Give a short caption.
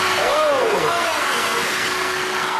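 Vacuum cleaner running steadily, a loud whooshing motor noise with a steady hum, growing louder in the first moments.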